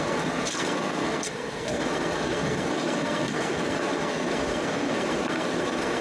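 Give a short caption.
Arc welding on steel: the arc's steady hiss runs in long stretches, stopping briefly a few times between welds, with a few sharp clicks.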